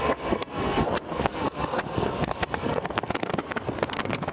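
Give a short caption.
Car driving steadily along a country road: continuous road and engine noise heard from inside the moving car, with wind crackling and buffeting on the microphone throughout.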